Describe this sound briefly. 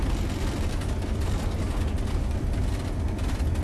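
Scania K230UB bus's nine-litre five-cylinder Scania DC9 engine and ZF Ecomat automatic gearbox heard from inside the saloon on the move: a deep steady drone with a faint rising whine, and many sharp clicks and rattles from the bodywork and fittings.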